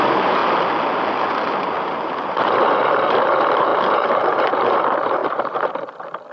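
RC plane landing, heard from the onboard camera: the motor's tone winds down at the start, leaving rushing air. Almost two and a half seconds in comes a sudden thump as the landing gear hits the dirt, then rattling and bumping as the plane rolls over rough ground, fading out as it comes to a stop near the end.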